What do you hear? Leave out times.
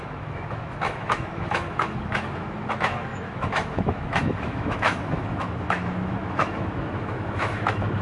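Stainless-steel passenger cars of a circus train rolling past: a steady low rumble with many sharp wheel clicks on the rails.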